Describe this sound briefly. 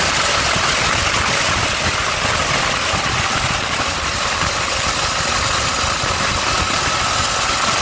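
Wind rushing past a Yamaha Tracer 900 GT motorcycle at highway speed, with its three-cylinder engine underneath.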